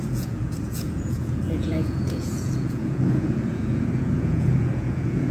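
Thin paper being folded and creased by hand, with a few short rustles, over a steady low background rumble.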